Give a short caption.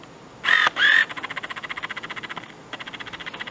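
Autofocus motor of a Yongnuo 35mm f/2 lens on a Canon DSLR, heard as a rapid rattling buzz while the lens drives focus.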